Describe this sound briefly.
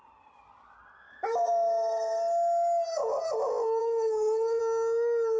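Alaskan Malamute howling in response to an ambulance siren.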